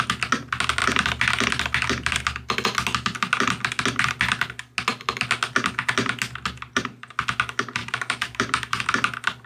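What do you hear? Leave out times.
Fast touch-typing on a stock FLESPORTS MK870 mechanical keyboard with factory-lubed LEOBOG GrayWood V3 linear switches and PBT double-shot Cherry-profile keycaps: a dense, continuous stream of keystrokes.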